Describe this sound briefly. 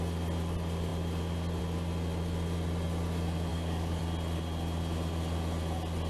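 Side-by-side UTV engine running at a steady cruise, heard from inside the open cab: a low drone at an unchanging pitch.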